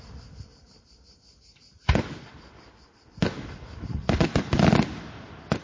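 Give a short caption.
Daytime aerial fireworks bursting in the sky as sharp bangs and cracks.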